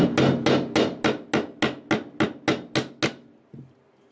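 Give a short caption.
Hammer tapping frets into the slots of a guitar fretboard.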